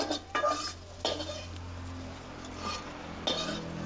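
Metal spatula clinking and scraping against a metal kadai as fried potato and stalk pieces are scooped out onto a metal plate: a few sharp clanks, the loudest about a second in and again near the end.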